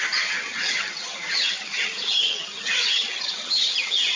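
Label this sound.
bird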